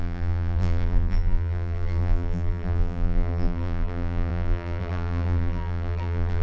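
4WD driving slowly over a rough sandy track: a steady low rumble of engine and tyres, with scattered clicks and knocks from the vehicle.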